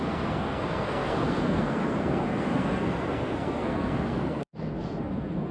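Ocean surf breaking and washing up on the beach, a steady rush of water with wind on the microphone. The sound cuts out abruptly for an instant near the end, then a similar rushing noise carries on.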